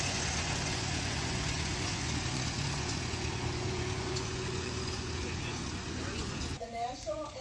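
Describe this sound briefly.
Antique farm tractor engines running steadily as a parade of tractors drives past.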